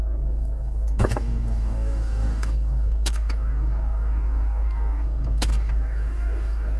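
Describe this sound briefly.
Electric power-window motors of a Hyundai Santa Fe whining in several runs, each ending in a thud or click as the glass reaches its stop. Underneath runs the steady idle of its 2.0-litre turbo-diesel.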